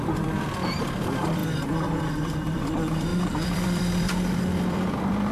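Car engine heard from inside the cabin, its pitch rising slowly and steadily as the car accelerates, with one sharp click about two-thirds of the way through.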